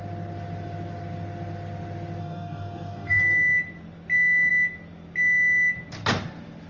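LG convection microwave oven running with a steady hum that stops about two and a half seconds in, then beeping three times to signal the end of the cooking cycle. Near the end its door is unlatched with one sharp click.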